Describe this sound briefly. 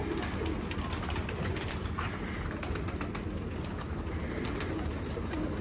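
A loft of domestic pigeons cooing over and over, with scattered short clicks and wing flaps as birds take off. A steady low hum runs underneath.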